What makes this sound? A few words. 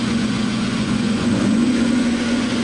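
car engine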